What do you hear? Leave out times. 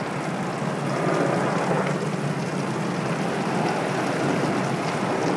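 Car wash water spray hitting the car's windshield and body, heard from inside the cabin as a heavy rain-like patter.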